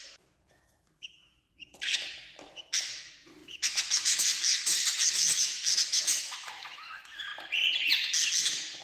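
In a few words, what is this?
budgerigar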